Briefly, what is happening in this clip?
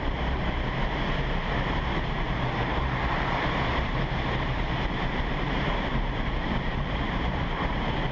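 Steady rushing of the high-speed air column in an indoor skydiving vertical wind tunnel, heard from inside the flight chamber with wind blasting the microphone, and a steady low hum underneath.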